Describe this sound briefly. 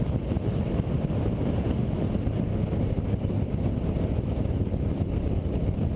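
Honda Varadero 1000 V-twin motorcycle engine running at road speed under heavy wind rush on the on-board microphone.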